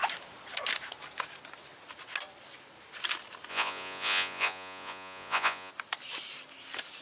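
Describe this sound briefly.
Camping gear being handled: a string of small clicks, light clinks and knocks.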